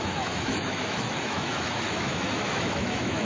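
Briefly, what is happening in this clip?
Loud, continuous rushing roar as an apartment building collapses in an earthquake.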